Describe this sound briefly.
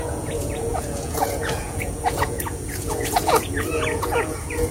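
Grey francolins giving faint, short clucking calls, scattered irregularly.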